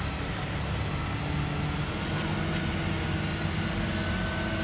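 Truck engine running steadily, an even drone with a faint steady hum.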